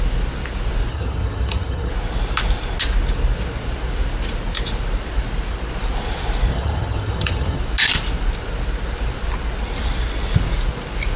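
Scattered small clicks and taps from the plastic body of a Panasonic Lumix DMC-TS30 compact camera being handled during disassembly. The loudest is a quick cluster of clicks about seven and a half seconds in.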